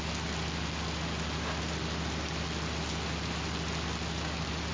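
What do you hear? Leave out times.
Stuffed flatbreads crackling and sizzling as they dry-fry on a hot drum griddle, over a steady low hum.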